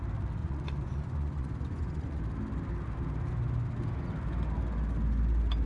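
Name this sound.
vehicle engine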